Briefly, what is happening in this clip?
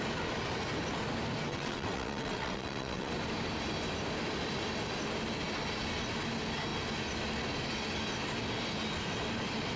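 Empty coal hopper cars of a freight train rolling past at steady speed: a continuous rumble and clatter of steel wheels on rail.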